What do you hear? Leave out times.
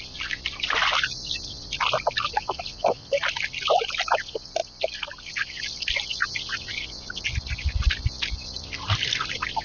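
Small waves lapping and dripping against a plastic kayak hull in quick, irregular little splashes, over a steady high-pitched cicada chorus.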